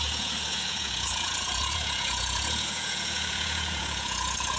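Farm tractor's diesel engine running while it pushes and levels loose soil with a rear blade, its low rumble swelling and easing every second or so as the load changes.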